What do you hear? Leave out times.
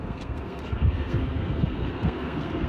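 A distant vehicle engine, such as a tractor working down the street, under wind buffeting the phone microphone in irregular low gusts.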